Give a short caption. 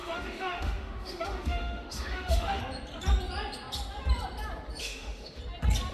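Basketball bouncing on a wooden gym floor during play, in a large sports hall.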